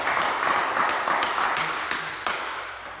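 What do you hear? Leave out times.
Table tennis rallies.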